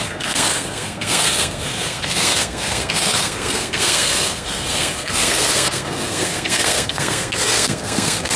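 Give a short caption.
Stiff-bristled push broom scrubbing across artificial turf in repeated strokes, a rough swishing scrape with each stroke as it brushes granular infill into the grass blades.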